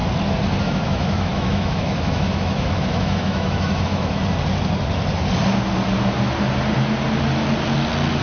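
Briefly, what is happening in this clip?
Monster truck engine running loud and steady at low revs as the truck rolls slowly.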